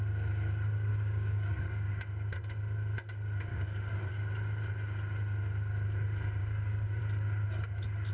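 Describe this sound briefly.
Riding lawnmower engine running steadily with a strong low drone.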